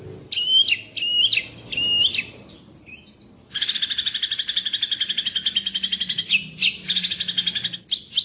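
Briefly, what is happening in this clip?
A white-rumped shama singing loud, varied whistled phrases that glide up and down, with short pauses between them.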